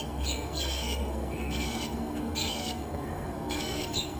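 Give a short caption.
Morning chorus of songbirds: many short falling chirps from several birds.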